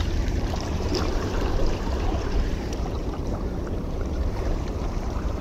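Calm sea water lapping and trickling over shoreline rocks, with scattered small splashes over a low steady rumble.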